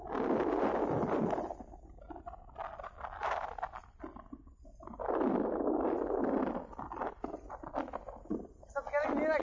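Raised voices calling out over rough sea, with long surges of wind and water noise: one near the start and one about halfway through. A loud pitched call comes near the end.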